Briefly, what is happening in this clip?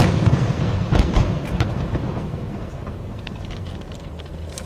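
Aerial firework shells bursting.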